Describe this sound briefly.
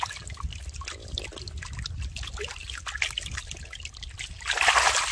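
Water splashing and trickling in irregular bursts, with small dripping clicks, over a steady low rumble.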